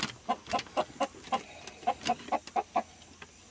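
Lavender Araucana chickens clucking: a run of short, quick clucks, several a second, pausing briefly near the end before a few more. A short rustling noise comes just at the start.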